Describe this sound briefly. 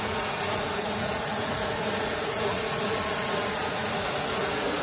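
Loud club techno on a nightclub sound system, recorded through a phone microphone and dominated by a steady, noisy high hiss in the track.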